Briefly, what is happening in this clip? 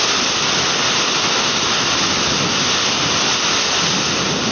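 Steady, loud rushing of a big whitewater rapid on a mountain river, an even wash of water noise with no breaks.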